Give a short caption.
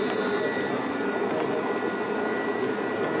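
Open cable lift's winch motor running steadily as the basket descends: a whirring hum with a thin, steady high whine above it.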